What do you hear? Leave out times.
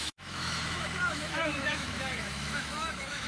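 A motor vehicle engine running steadily at idle.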